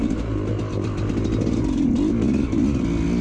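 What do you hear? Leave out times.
TM 250EN two-stroke enduro motorcycle engine being ridden, its pitch rising and falling again and again as the throttle is opened and closed and the gears change, with steadier running in between.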